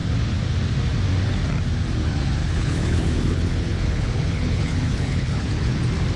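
Engines of a column of motorcycles riding slowly past at low revs, a steady low rumble of many bikes together.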